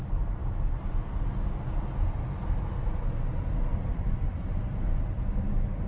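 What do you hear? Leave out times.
Tesla Model S Plaid driving, heard from inside the cabin: a steady low rumble of tyre and road noise.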